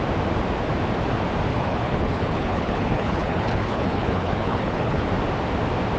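River rapids rushing steadily over rocks, an even roar of white water.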